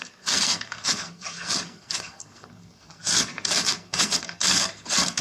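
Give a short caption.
Peeled raw green mango being grated on the coarsest side of a stainless steel box grater.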